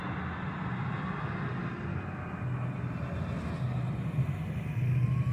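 Diesel farm tractors driving past one after another, their engines making a steady low rumble over tyre noise on the road, swelling a little near the end as one passes close.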